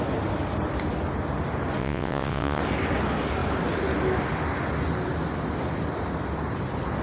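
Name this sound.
subway train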